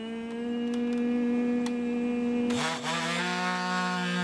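Operation board game buzzer sounding with a steady electric buzz: the tweezers have touched the metal edge of a cavity, lighting the patient's red nose. About three seconds in there is a short rattle, and the buzz continues at a slightly lower pitch.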